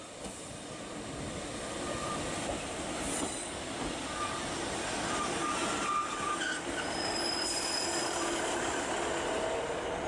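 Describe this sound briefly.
Diesel trains moving on curved track: a Class 150 diesel multiple unit and a Class 43 HST set, running along steadily, with high-pitched wheel squeals at times.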